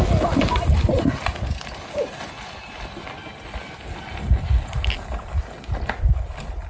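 Mountain bike rolling past close by over a rocky dirt trail, tyres crunching and the bike rattling, loud for about a second and a half, then fading as it rides away; a few dull thumps follow later.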